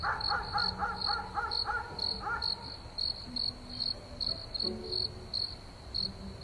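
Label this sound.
cricket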